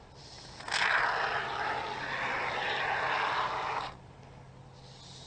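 Aerosol can of Great Stuff Gaps & Cracks expanding foam hissing as foam is sprayed into a seam between insulation panels. One steady spray of about three seconds starts and stops abruptly, beginning about half a second in. A short second burst comes near the end.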